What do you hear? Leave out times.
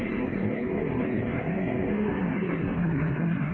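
An engine running steadily.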